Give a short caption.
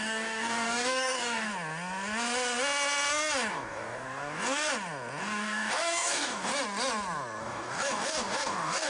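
Traxxas Nitro Slash's small nitro engine idling.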